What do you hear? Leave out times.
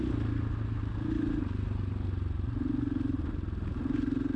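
Single-cylinder four-stroke dirt bike engine running on a trail, its revs rising and falling with the throttle.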